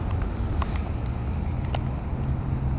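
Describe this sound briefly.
Steady outdoor noise of a wet street in the rain, with traffic and a low rumble of wind on the microphone.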